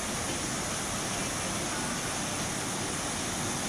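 River water rushing steadily as small waterfalls pour over rock ledges into the pool, heard from close to the water's surface with a deep rumble.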